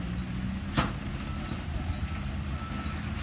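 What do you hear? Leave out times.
Heavy diesel engines of dump trucks and a Komatsu bulldozer running steadily.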